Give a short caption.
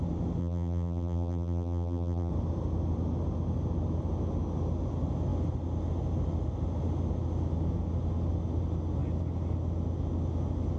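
Inside the cabin of a Bombardier Dash 8 Q400 beside the propeller: the steady, loud drone of its Pratt & Whitney PW150A turboprop and six-bladed propeller.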